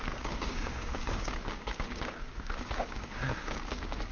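Mountain bike rattling down a rough trail: a rapid, irregular clatter of knocks from tyres, chain and frame over rocks and roots. Constant low wind rumble on the chin-mounted camera's microphone.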